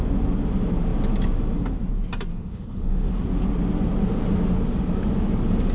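Mercedes-Benz Unimog's 5.1-litre four-cylinder diesel heard from inside the cab as the truck drives off: a steady low drone that dips briefly about halfway and then picks up again, with a few light clicks.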